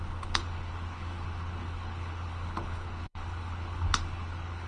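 Three short clicks from a computer mouse and keyboard being operated, spaced well apart, over a faint low steady hum.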